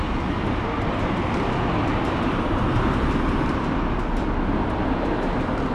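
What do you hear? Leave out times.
Steady city road traffic.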